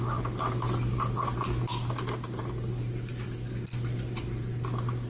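Small plastic clicks and taps of Littlest Pet Shop toy figures and a toy TV being handled and set down on a tabletop, over a steady low hum. The sharpest clicks come about one and a half and three and a half seconds in.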